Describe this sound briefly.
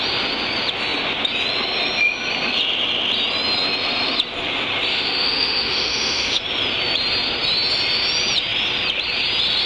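Songbirds singing in woodland, several at once, with short repeated rising and falling phrases over a steady high hiss.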